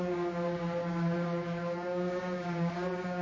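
Benchtop power sander running with a steady pitched hum while a wooden drum hoop is sanded against it.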